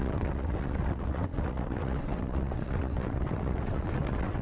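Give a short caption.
Steady wind buffeting the microphone of a Vespa scooter riding at speed, with the scooter's engine and road noise underneath.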